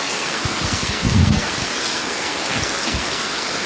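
A steady, even hiss with a soft low bump about one and a half seconds in.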